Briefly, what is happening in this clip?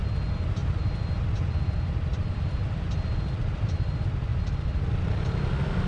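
Motor scooter engine running at a standstill with a light regular ticking.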